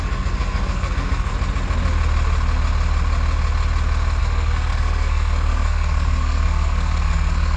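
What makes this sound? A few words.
truck engine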